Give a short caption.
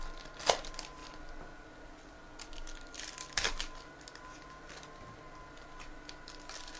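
Trading cards being handled and sorted by hand.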